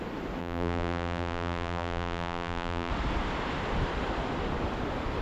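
Ocean surf washing in and running over the sand, a steady rushing wash that swells about a second in, with wind rumbling on the microphone.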